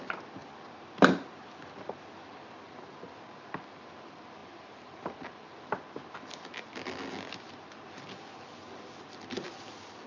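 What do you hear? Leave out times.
A large paper printout being handled and pressed by hand onto foam board: soft paper rustles with scattered light taps and knocks.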